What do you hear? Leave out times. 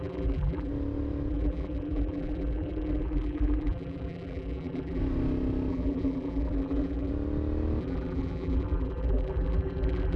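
Yamaha Tracer 7's 689 cc parallel-twin engine through an aftermarket GPR exhaust, pitch rising and falling repeatedly as the bike accelerates and slows. A few sudden breaks in pitch come from gear changes.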